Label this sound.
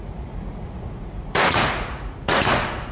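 nail gun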